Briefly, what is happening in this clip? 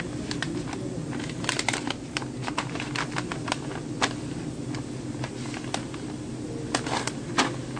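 Paper Smarties candy pouches being handled and laid on a table: irregular light taps and crinkles, over a steady low hum.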